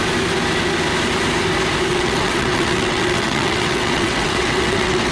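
A high-speed passenger ferry's engines running steadily while the vessel is still moored and about to cast off: a loud, even drone with a constant hum.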